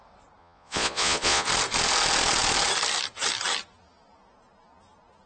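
A power tool on a bolt, run in a few short bursts, then held for about a second, then two more short bursts, loud and hissing.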